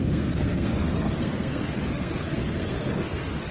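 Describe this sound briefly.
Thunder rumbling low and slowly dying away, over steady rain.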